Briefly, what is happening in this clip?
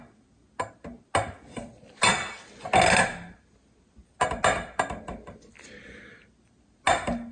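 Chrome motorcycle handlebar knocking and clicking against a stone countertop as it is pressed and rocked at the riser point to check it for a bend. There are about ten sharp taps at uneven spacing.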